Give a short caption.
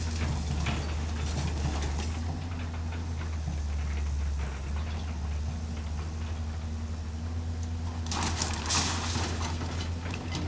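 Hydraulic excavator's diesel engine running steadily while it breaks up a house, with spells of crashing and scraping of corrugated metal sheets and timber debris.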